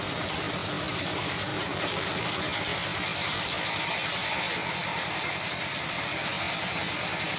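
Diesel-driven organic fertilizer grinding machine running steadily, its engine and rotating grinder making a loud, continuous mechanical rattle as compost is milled and passes out through the screen.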